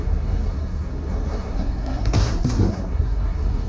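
Scrap metal being handled: one sharp clank about two and a half seconds in, ringing with a falling pitch, over a steady low rumble.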